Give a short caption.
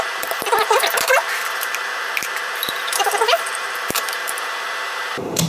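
Sharp clicks and taps of tools against a circuit board as the legs of a smoke detector's beeper are desoldered with a soldering iron and a desoldering pump.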